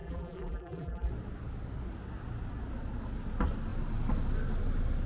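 A car driving slowly past close by on a narrow street, its engine and tyres giving a low rumble that grows louder in the second half. Two sharp knocks sound a little before the car is nearest.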